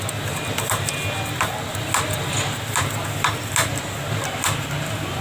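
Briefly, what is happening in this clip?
Light, sharp clicks and taps, about nine at irregular intervals, from a handheld metal detector's black plastic housing being handled as its cover is fitted and a screwdriver is set to a screw.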